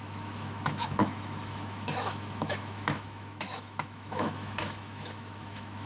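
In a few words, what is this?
stirring pan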